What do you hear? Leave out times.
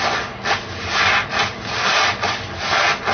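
Soapy kitchen sponges squeezed and rubbed together by hand in a tub of dish-soap suds: wet squelching strokes.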